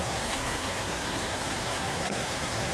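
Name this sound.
rain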